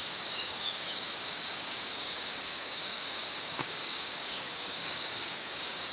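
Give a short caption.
Forest insects droning: a steady high-pitched buzz.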